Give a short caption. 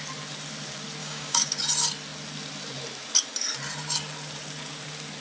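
Beef pieces sizzling in a frying pan as oil is ladled in and a metal spatula stirs them, with a few clinks of the utensils against the pan. A steady low hum runs underneath.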